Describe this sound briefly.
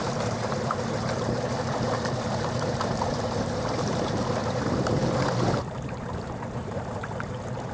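Outboard motor on an inflatable PVC boat running steadily, with water washing past the hull.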